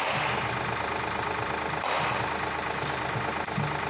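Cable percussive drilling rig's engine running steadily, with two sharp clanks about two seconds apart from the automatic percussion mechanism working the drilling tool on its cable. A light click and a few dull low thuds come near the end.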